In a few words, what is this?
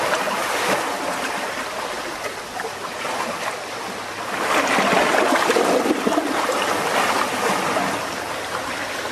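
waves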